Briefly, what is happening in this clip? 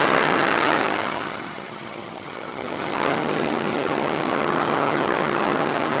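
Rough sea surf on a sandy beach: waves breaking and washing up the shore one after another.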